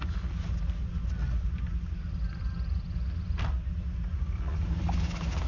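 Steady low rumble of a single-seater race car rolling on tow with its engine dead, bumping over grass, with faint rattles and one sharp knock about three seconds in.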